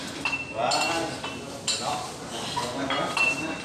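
Metal gym weights clinking and clanking several times, some strikes leaving a short high metallic ring.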